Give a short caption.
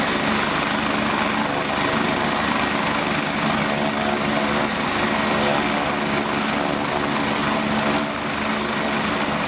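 Eurocopter EC145 helicopter running on the ground before lift-off. The rotor beats steadily under a constant high turbine whine from its twin turboshaft engines.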